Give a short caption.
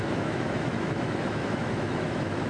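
Steady, unchanging rushing drone of a vehicle in motion.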